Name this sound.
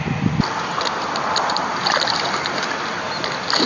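water splash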